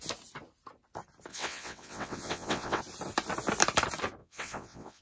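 Stiff paper rustling and crinkling as a folded paper insert, a map-like replica, is handled and unfolded. There is a short lull about a second in, and the crackling is busiest and loudest in the middle.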